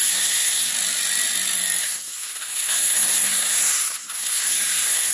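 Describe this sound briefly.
Small geared electric drive motor of a homemade RC mini tractor whining.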